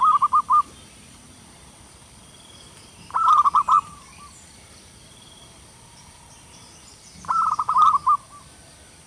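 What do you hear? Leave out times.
Zebra dove (perkutut) cooing.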